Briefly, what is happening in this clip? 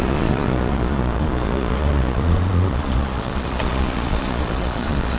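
Road traffic heard from a bicycle in city streets.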